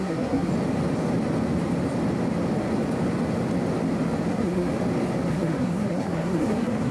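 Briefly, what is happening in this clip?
Steady cabin noise inside an Airbus A380-861 in flight: airflow and the drone of its four Engine Alliance GP7270 turbofans, a loud, even, low rumble that does not change.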